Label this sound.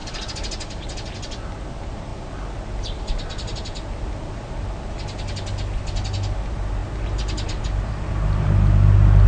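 sparrow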